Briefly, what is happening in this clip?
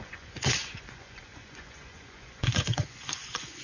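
Firewood sticks and branches clacking and knocking as they are handled and laid in a brick fire pit.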